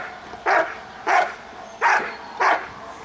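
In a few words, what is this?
dog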